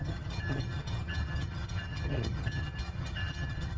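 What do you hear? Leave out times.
Slow freight train of flatcars and cabooses rolling past over a grade crossing, with a steady low rumble of wheels on rail.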